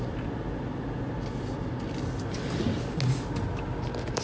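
Car engine running at low speed or idle, heard inside the cabin as a steady low rumble. Two sharp clicks come about three and four seconds in, the first with a brief low thump.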